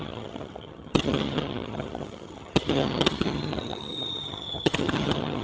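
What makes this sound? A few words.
firework battery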